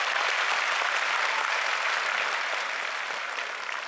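Large arena crowd applauding, a dense, steady clapping that tapers off near the end.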